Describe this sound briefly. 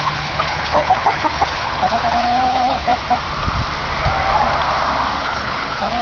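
A flock of hens clucking, with scattered short clucks and a few longer drawn-out calls.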